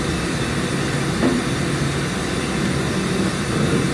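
Steady room noise from a lecture room's ventilation, with one faint click about one and a half seconds in.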